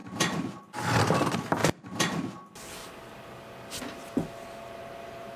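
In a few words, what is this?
space heater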